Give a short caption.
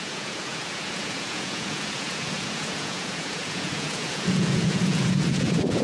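Thunderstorm: a steady hiss of falling rain.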